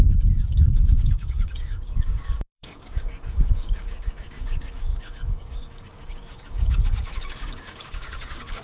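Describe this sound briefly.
Bengalese finches chirping and calling.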